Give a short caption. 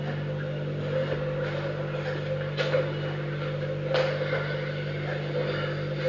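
Room tone: a steady low hum, with a few faint clicks.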